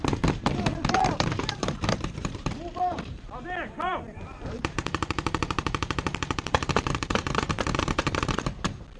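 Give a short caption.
Paintball markers firing throughout.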